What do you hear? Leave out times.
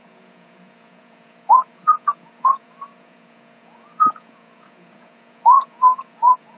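Pen squeaking on paper while writing.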